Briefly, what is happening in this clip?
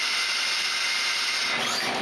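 Citizen M16 CNC Swiss-type lathe running through a program to show its movements.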